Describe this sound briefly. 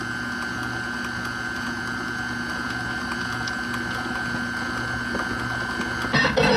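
KitchenAid Classic tilt-head stand mixer running steadily in a glass bowl, mixing dry ingredients into banana bread batter.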